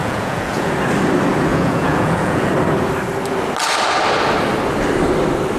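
Steady rumble and hiss of highway traffic crossing a steel arch bridge overhead. About three and a half seconds in, a sudden sharp crack, followed by a hiss that fades.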